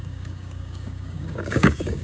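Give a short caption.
Rummaging through cardboard boxes inside a dumpster.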